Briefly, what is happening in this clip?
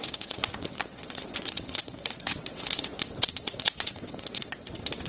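Wood fire crackling in a fireplace: a faint, dense, irregular run of small pops and snaps.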